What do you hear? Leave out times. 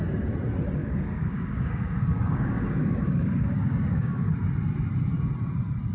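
Jet noise from a Dassault Falcon 900B's three Honeywell TFE731-5BR turbofans at takeoff power as the jet climbs away.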